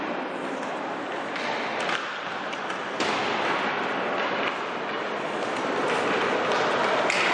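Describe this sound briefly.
Hockey pucks and sticks cracking and thudding at irregular moments during a team warm-up in an ice rink, the hits ringing in the hall. A steady wash of skates scraping the ice runs underneath.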